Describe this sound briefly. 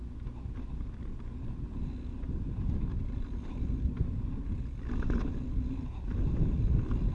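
Mountain bike rolling over a dirt singletrack trail: wind rushing over the action-camera microphone and low tyre rumble, with scattered clicks and rattles from the bike.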